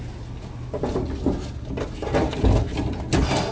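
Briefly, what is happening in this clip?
Irregular clunks, knocks and rustles from working under a car: a floor jack and a metal underbody part being shifted and positioned by hand. The knocks come singly at uneven intervals.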